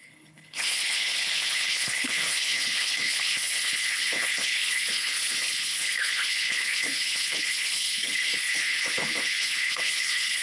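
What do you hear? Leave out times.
Pork chunks and onions frying in hot oil in a steel wok.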